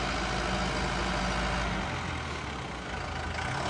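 Farm tractor's diesel engine running at low revs as the tractor drives slowly over sand; the engine note eases off a little about two seconds in and picks up again near the end.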